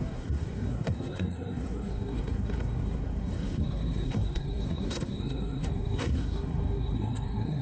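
GAZelle van's Cummins 2.8-litre four-cylinder turbodiesel idling steadily. A few sharp clicks and knocks come over it, along with a thin steady high-pitched tone.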